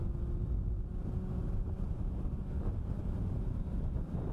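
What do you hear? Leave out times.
Steady wind rush on a helmet-mounted microphone at highway speed, with the Kawasaki ZRX1100's inline-four engine running underneath.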